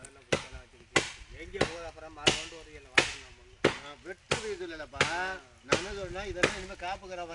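Regular chopping strokes of a hand-held cutting blade into a coconut palm, about eleven sharp strokes, one every two-thirds of a second.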